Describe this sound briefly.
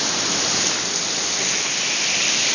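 Hailstorm: hail and heavy rain falling, a steady, dense hiss without a break.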